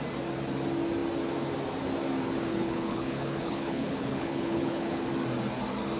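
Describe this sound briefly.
Upright vacuum cleaner running steadily as it is pushed back and forth across carpet, its motor hum holding an even pitch.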